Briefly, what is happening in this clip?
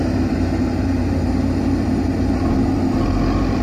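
Diesel engine of a Volvo EC210 excavator running steadily under load while it loads rock into an articulated dump truck.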